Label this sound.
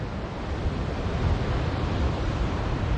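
ocean waves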